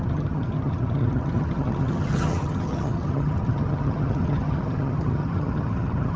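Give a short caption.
Driving noise heard from inside a car's cabin: a steady low engine and tyre rumble.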